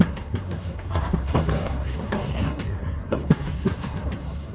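Sewer inspection camera's push cable being fed into a drain line, with irregular rattling and knocks over a low rumble.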